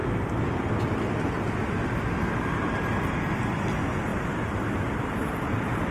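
Steady city street traffic: cars and buses passing, heard as a continuous low noise with no distinct events.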